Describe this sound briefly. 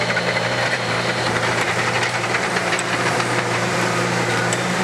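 Engine of track maintenance equipment running steadily at a constant speed, a low even hum with no change in pitch.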